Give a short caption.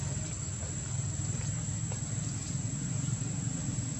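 A steady low engine rumble, like a motor idling nearby, under a thin high whine that holds throughout, with a few faint clicks.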